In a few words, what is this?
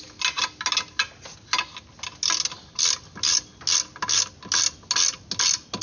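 ratchet wrench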